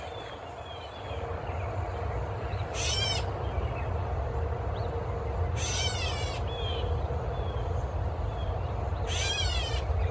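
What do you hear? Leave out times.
Catbird squawking.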